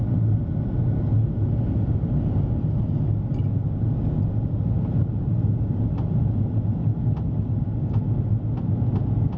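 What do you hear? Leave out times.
Steady cabin noise inside an Airbus A330-300 airliner: a low, even rumble of its General Electric CF6 engines and the airflow past the fuselage.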